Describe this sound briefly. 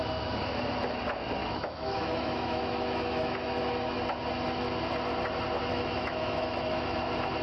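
Recovery truck's winch running steadily as a wrecked car is dragged by its cable and chain.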